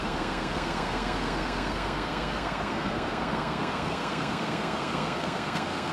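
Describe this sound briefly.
Steady rushing of river water, even and unbroken, with one sharp click late on.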